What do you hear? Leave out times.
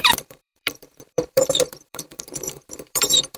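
Scattered clicks, taps and light rustling of hands handling and fitting plastic headlight parts.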